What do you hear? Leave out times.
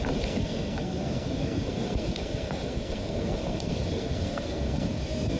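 Dog sled gliding over snow behind its team: a steady rushing noise from the runners and wind on the microphone, with a few faint ticks scattered through it.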